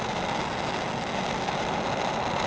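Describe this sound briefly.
Propane torch flame burning steadily against a soldered copper pipe joint, heating the old solder until it melts so the joint can be pulled apart.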